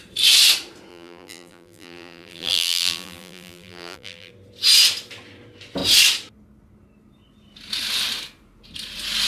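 Fabric curtains being drawn open along their rails: a run of six swishing sweeps about one to two seconds apart, with a sharp click near the middle. The last two sweeps are longer and softer.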